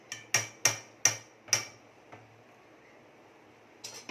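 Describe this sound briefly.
A stainless-steel perforated ladle and strainer knocking against the rim of a steel pot as cooked rice is tipped and shaken off into it, making sharp ringing metal clinks.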